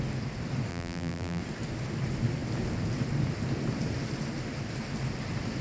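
Thunder rumbling low and long over steady rain, swelling slightly in the middle.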